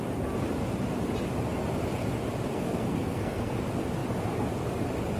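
Shallow stream rapids rushing over rocks: a steady, unbroken wash of flowing water.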